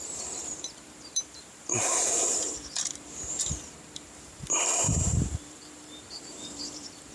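Two short, sharp breaths through the nose close to the microphone, a little under three seconds apart, with a few faint clicks between them.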